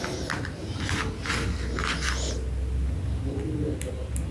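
Light handling of multimeter test probes and their leads: a sharp click about half a second in, then a run of short rustles and scrapes, and a few faint ticks near the end, over a low steady hum.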